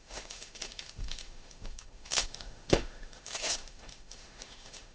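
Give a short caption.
Foil wrapper of a Panini Absolute Football trading-card pack being torn open and crinkled by hand.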